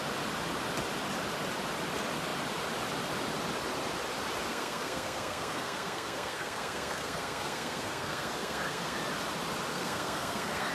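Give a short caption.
Ocean surf breaking and washing up a sandy beach: a steady, even rush of water.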